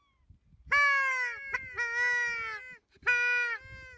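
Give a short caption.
Paradise shelduck calls.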